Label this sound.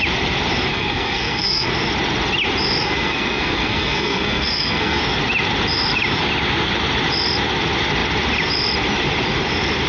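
insect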